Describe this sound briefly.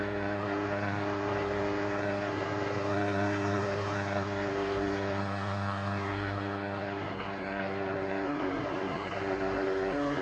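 Nirvana Instinct paramotor's engine and propeller running in flight.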